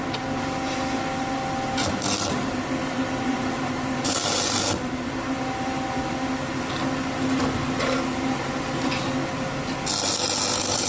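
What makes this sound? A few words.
welding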